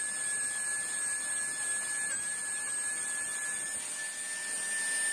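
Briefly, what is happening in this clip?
High-speed engraving turbine handpiece with a diamond burr drilling into topaz: a steady high-pitched whine that dips briefly in pitch a few times as the burr works the stone.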